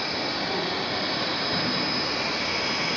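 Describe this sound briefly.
Steady rushing drone of electric blower machinery, with a few faint thin tones held over it. The level swells and dips gently.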